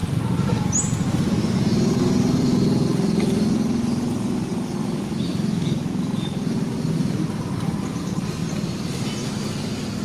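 Steady low rumble of a distant motor vehicle, with a short high chirp about half a second in.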